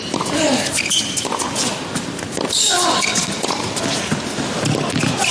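Tennis rally on an indoor court: the ball is struck back and forth by rackets, a sharp pop about once a second.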